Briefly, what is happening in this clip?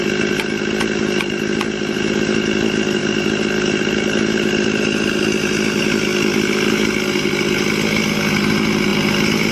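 Stihl MS 440 two-stroke chainsaw running at high speed in an Alaskan chainsaw mill, ripping a southern yellow pine log.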